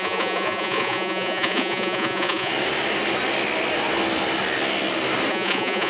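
A car and motorcycle engines running hard and steadily as they circle the vertical wooden wall of a well-of-death drum.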